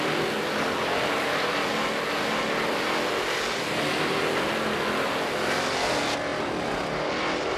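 Supercharged 6.2-litre Hellcat Hemi V8 running hard at full throttle through a drag-strip pass. The sound turns duller about six and a half seconds in.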